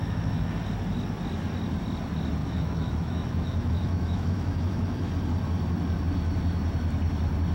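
Diesel engines of an approaching freight train's two EMD Geep road-switcher locomotives, a deep steady drone that grows louder toward the end. A faint high ticking, about three a second, runs through the first half.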